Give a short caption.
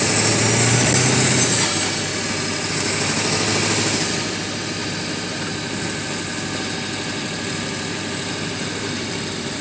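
4x4 truck's engine running as it drives through deep snow, heard from inside the cab, with a steady rushing noise over the engine hum.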